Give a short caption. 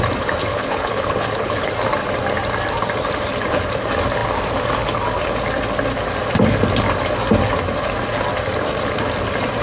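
Cooking in a pot on the stove: a steady watery hiss, with a few short knocks of a spatula against the pot as parboiled rice is spooned in over the chicken.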